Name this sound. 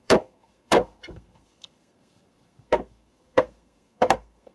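wood chopping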